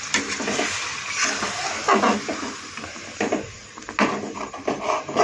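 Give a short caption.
A spatula stirring and scraping chicken pieces through thick masala in a metal kadai, over a faint sizzle of frying. The scrapes and knocks come in irregular bursts.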